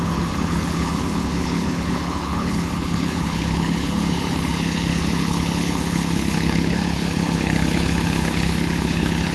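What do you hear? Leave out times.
Walk-behind power trowels (concrete 'helicopters') running steadily, their small petrol engines humming at a constant speed as the rotating blades smooth a fresh concrete slab.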